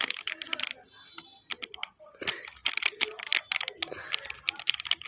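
Crinkly plastic wrapper of a snack-pack collectible card crackling as fingers handle and press it. It comes in irregular runs of sharp crackles, with a lull between about one and two seconds in.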